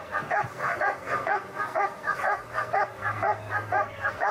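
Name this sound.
dog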